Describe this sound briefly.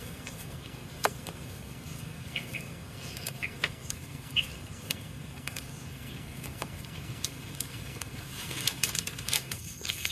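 Bamboo poles and wooden sticks knocking and rattling while being handled and fitted into a lashed frame: scattered sharp clicks and taps over a steady low hum.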